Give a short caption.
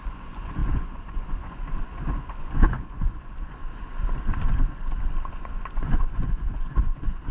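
Electric bike rolling over a gravel path: the tyres crunch and the bike rattles and knocks over the stones, over a low rumble of wind on the microphone.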